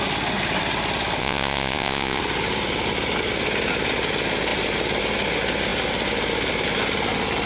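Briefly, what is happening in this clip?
Greaves 10 HP engine of a BCS three-wheel reaper binder running steadily while the machine cuts wheat.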